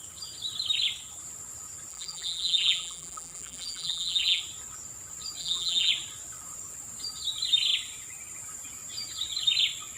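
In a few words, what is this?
bird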